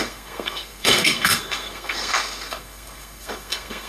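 Light metallic clinks and clicks of steel hand tools and parts being handled at a metal lathe: a quick cluster about a second in, then scattered smaller clinks.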